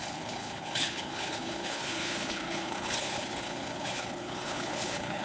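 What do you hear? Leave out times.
A 30cc backpack brush cutter runs at high speed while cutting dense weeds, its engine note wavering as the cutting head loads up in the growth. Many sharp clicks and ticks come from the cutting head striking woody stems and flinging debris.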